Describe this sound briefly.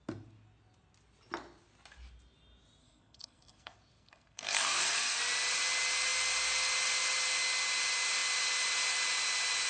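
Power drill drilling into an oiled metal drawer slide. After a few handling clicks.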